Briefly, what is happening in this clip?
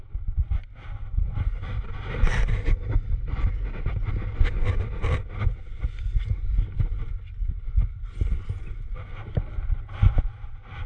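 Low, gusty rumble of wind buffeting the camera's microphone, with scattered scrapes and knocks as taped hands and climbing shoes jam into a sandstone crack.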